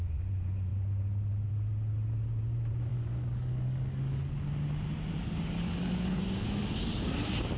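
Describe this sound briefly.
Nissan Skyline R32's engine from outside the car.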